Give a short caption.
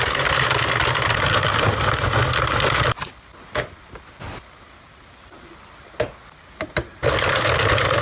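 Sentro circular knitting machine being cranked.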